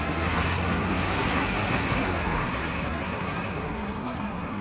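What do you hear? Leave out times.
Busy Manhattan intersection traffic: a steady din of cars, trucks and buses.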